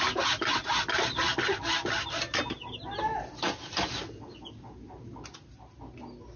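Hacksaw cutting through a PVC pipe held in a bench vise, in quick, even back-and-forth strokes that stop about two and a half seconds in. A chicken clucks just after, then come two sharp knocks.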